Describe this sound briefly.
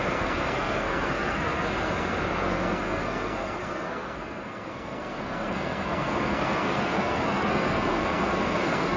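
Jet aircraft engine noise on an airport ramp.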